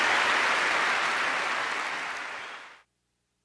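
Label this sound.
applause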